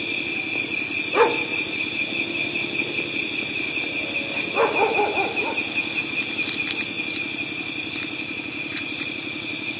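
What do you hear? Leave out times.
Night insect chorus of crickets: a steady high pulsing trill over a lower steady drone.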